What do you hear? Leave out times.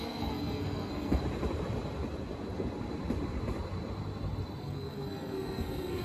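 Stadler FLIRT electric multiple unit approaching and rolling past close by: wheels running on the rails with a dense rumble and rattle, a steady high whine above it, and some wheel squeal.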